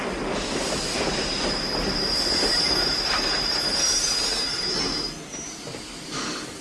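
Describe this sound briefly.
Sierra No. 3, an 1891 Rogers steam locomotive, running close by on the track. A steady high metallic squeal, typical of wheels on the rails, lasts through its loudest stretch.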